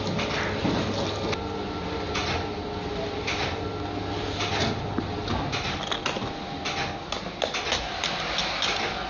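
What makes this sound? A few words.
dough mixer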